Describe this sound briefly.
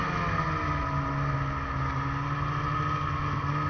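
Snowmobile engine running steadily under way, its pitch rising and falling briefly with the throttle a few times.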